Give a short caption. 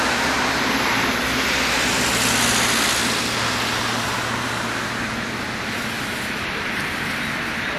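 Boeing 777-300ER's twin GE90-115B turbofan engines at climb thrust as the airliner climbs away.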